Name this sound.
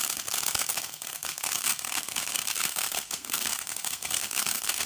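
firework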